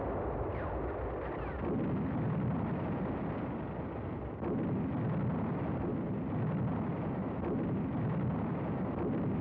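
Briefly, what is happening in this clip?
Battle sound of artillery shell bursts and gunfire.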